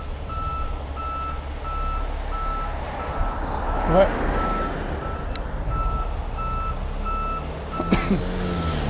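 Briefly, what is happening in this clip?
A truck's reversing alarm beeping steadily over the low rumble of a heavy diesel engine, with cars passing close by several times.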